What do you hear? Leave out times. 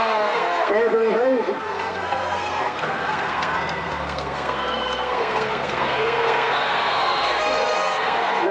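Spectators in the stands of a football game talking and calling out all at once, with a few louder shouts standing out.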